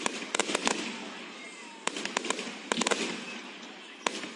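Aerial fireworks display: several volleys of sharp bangs and crackles about a second apart, with a noisy wash that fades between volleys.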